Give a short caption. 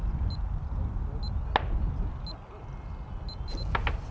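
Low rumble of wind on the microphone, broken by sharp cracks of distant gunfire from a gun club: about four or five shots.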